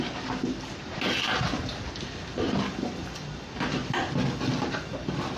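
Long metal spatula stirring chunks of potato, carrot and white radish through thick spice paste in a large metal pot, scraping and knocking against the pot in a handful of uneven strokes.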